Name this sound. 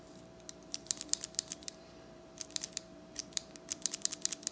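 mechanical pencil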